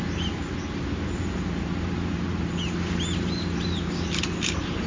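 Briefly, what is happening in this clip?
Small birds chirping in a few scattered bursts of short high calls.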